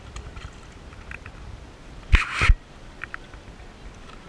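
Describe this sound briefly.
Action camera being handled and repositioned.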